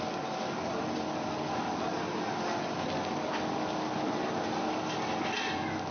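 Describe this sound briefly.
Steady background hum of a busy street food stall with faint voices, and sharp metal clinks of a serving spoon and utensils.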